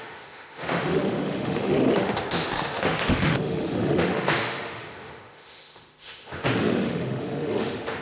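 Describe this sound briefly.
Skateboard wheels rolling over wooden ramps, rising and fading in three runs, broken by sharp clacks of the board and thuds of pops and landings.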